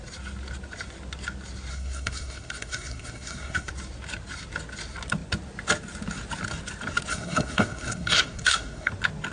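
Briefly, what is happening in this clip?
Scattered small metallic clicks and scrapes of a screwdriver and wires being handled at a refrigerator compressor's terminal box.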